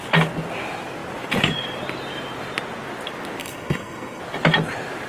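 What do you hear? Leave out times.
Metal clanks and knocks from work on a mini-excavator's track and undercarriage.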